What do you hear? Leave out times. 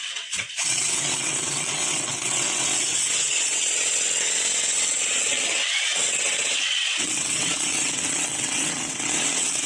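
Corded iNGCO 1300 W electric demolition hammer (PDB130018) chiselling into a concrete column, a steady rapid hammering.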